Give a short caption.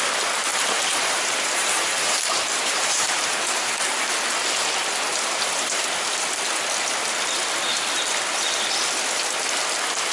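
Steady hiss of creek water running over rock.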